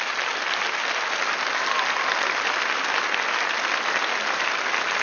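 Large concert-hall audience applauding steadily, many hands clapping at once.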